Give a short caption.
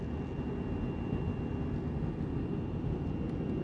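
Jet airliner cabin noise in flight: a steady, even rush of engine and airflow noise, deepest in the low end.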